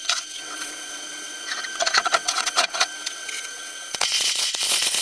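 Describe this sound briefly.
Steel subframe and reinforcement plate being handled on a steel welding bench: two spells of irregular metal clanking and scraping over a steady electrical hum. Later the hum changes to a higher buzz, with a few knocks and a brief hiss.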